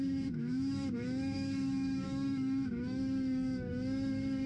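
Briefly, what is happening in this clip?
Ski-Doo 600 RS snowmobile's two-stroke engine held at high revs while skipping across open water.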